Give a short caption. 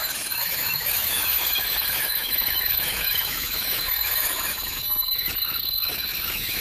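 Automatic PP woven bag making machine running, a steady high-pitched whine over a continuous mechanical hiss.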